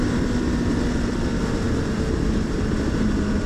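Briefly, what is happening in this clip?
Suzuki Bandit 600's inline-four engine and exhaust running at high revs while riding, over steady wind rush. The engine note slowly drops in pitch.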